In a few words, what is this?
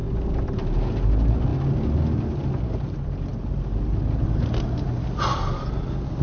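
car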